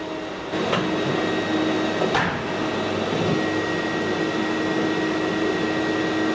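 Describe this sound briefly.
Loud, steady machine-like hiss and hum.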